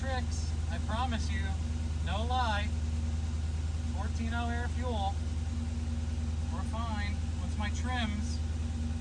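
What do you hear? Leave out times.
Turbocharged LS V8 running just after its first start on a fresh Holley Terminator X base tune. It holds a fast idle of about 1,750 rpm.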